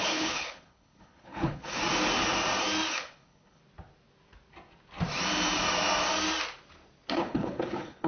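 Festool compact cordless drill drilling three holes through a template into a plywood cabinet panel. Each run lasts about a second and a half, with the motor speeding up, holding and winding down, and the bit is depth-set so it does not go through the panel. A few knocks and clatter follow near the end as the drill is set down.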